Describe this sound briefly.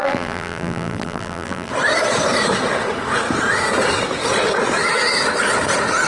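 Radio-controlled monster trucks running over a dirt track, with short squeals and knocks, mixed with the indistinct talk of people close by.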